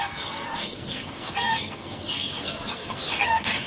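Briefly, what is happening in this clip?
Farm-animal calls.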